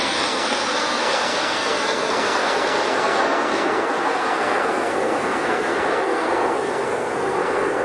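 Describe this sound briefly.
Jet engine roar from Blue Angels F/A-18 Hornet jets flying low past in formation.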